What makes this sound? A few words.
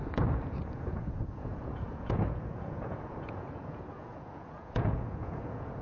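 fireworks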